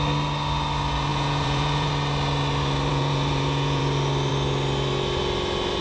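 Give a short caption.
Diesel pickup engine running hard under load on a chassis dyno, held at a steady pitch with a high whine above it.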